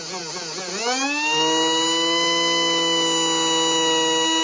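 Small brushed DC electric motor from a starter box, run straight off a 12-volt battery. For about the first second its pitch wavers, then it spins up to a steady high whine. It is running on more than its rated voltage, which the owner thinks is 7.2 volts.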